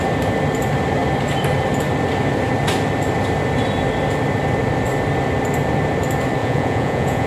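Steady room noise with a thin, steady high whine, and a few faint, scattered clicks.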